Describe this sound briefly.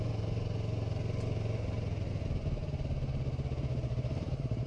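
Sport motorcycle's engine running at low, steady revs while ridden slowly over a rutted, muddy dirt road, with small shifts in revs now and then.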